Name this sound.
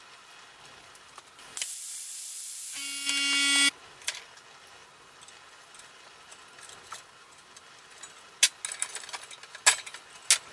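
air blowing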